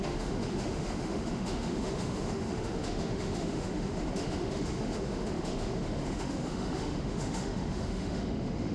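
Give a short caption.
Alstom R160B subway train pulling out of an underground station.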